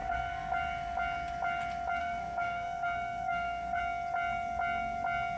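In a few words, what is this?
crossing bell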